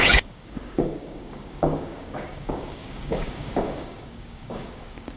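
A loud burst of static-like noise with a falling sweep, under a second long, from a video glitch transition. It is followed by faint, irregular footsteps on a debris-littered floor.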